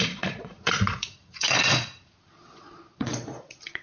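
Plastic ink pads and an ink brush being handled on a craft desk: a few short clicks and taps, the loudest about one and a half seconds in.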